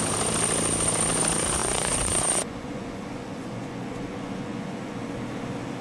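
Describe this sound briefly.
T129 attack helicopter's twin turboshaft engines and rotor running loud and steady with a high turbine whine.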